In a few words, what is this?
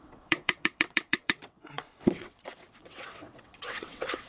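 mixing bowl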